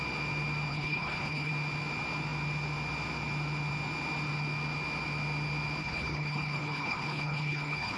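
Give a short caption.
Cabin noise of a Tupolev Tu-134B-3 in flight: its two rear-mounted Soloviev D-30 turbofans run steadily, with a constant high whine over a rushing noise and a low hum that throbs at a regular pace.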